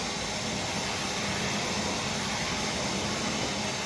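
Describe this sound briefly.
Vacuum cleaner running steadily, its floor nozzle on a long hose being pushed along the grooves of wooden decking boards.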